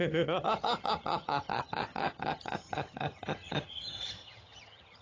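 A man laughing in a long run of quick 'ha-ha' bursts, about five a second, gloating over a win. The laughter fades off after nearly four seconds, leaving faint bird chirps.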